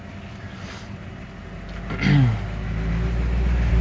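The 352 cubic-inch V8 of a 1958 Ford Fairlane 500, heard from inside the cabin, idling quietly and then pulling away. Its low rumble builds over the second half as the car starts moving.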